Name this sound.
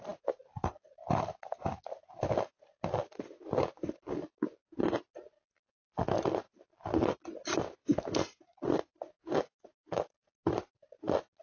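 clay chewing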